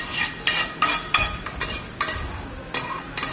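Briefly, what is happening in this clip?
Metal spoon scraping and clinking against a frying pan while lentils are scooped out onto a plate: a few scattered knocks.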